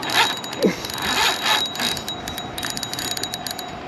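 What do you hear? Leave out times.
Spinning reel being cranked while fighting a hooked fish: a rapid mechanical clicking and whirring from the reel.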